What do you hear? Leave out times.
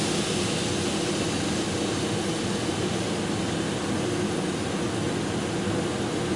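Steady machinery noise, a rushing sound with a low hum like a running ventilation fan.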